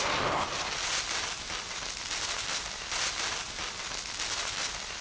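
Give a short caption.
A lit fuse fizzing and crackling as it burns, spitting sparks.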